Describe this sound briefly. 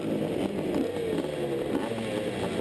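Several motocross bikes held stationary side by side, engines running and revved up and down over and over in overlapping rising and falling blips, among them the rider's own 1983 Honda CR480 two-stroke single.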